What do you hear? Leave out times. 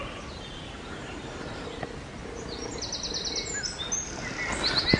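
Woodland songbirds singing.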